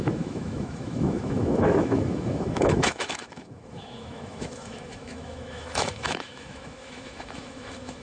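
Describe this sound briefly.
Honeybees buzzing around an opened hive, a steady faint hum.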